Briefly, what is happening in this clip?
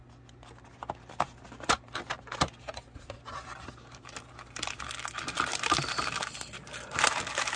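A retail box of trading cards being torn open and unpacked by hand: two long stretches of tearing and crinkling of the wrapping, cardboard and foil card packs, with scattered sharp taps and knocks from handling.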